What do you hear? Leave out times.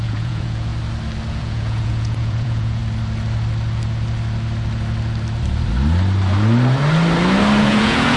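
Jeep Cherokee XJ's 4.0 straight-six idling steadily.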